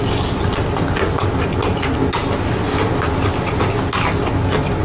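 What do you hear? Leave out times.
Close-up biting and chewing of crispy fried chicken pieces.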